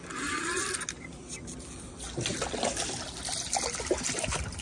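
A hooked sheepshead splashing at the water's surface, with scattered knocks and clicks.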